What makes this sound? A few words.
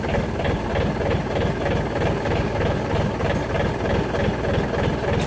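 tractor engine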